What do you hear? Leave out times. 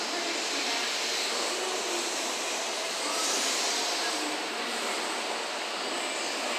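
N700 series Shinkansen train departing at low speed, its cars running past at close range: a steady, even noise of wheels on rail and the train moving.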